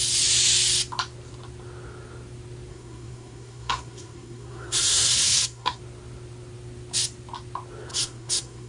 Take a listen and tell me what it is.
Sound effects > Objects / House appliances
AIRBrst-Samsung Galaxy Smartphone, CU Air Freshener, Spray, Trigger Clicks Nicholas Judy TDC
An air freshener spraying with trigger clicks.